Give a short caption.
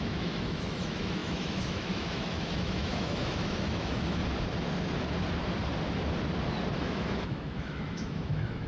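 Steady outdoor rush of ocean surf and wind.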